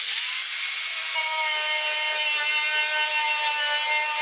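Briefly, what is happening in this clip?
Angle grinder with a wire wheel starting up and brushing at the wheelhouse sheet metal.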